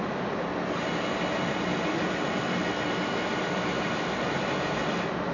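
Motor drive of an automated bottle measurement machine moving its bottle platter down, a steady whine of several tones that starts about half a second in and cuts off just before the end, over a constant machine hiss.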